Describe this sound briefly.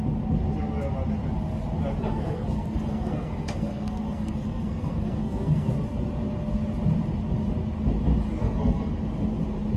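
Inside an electric commuter train pulling out of a station and gathering speed.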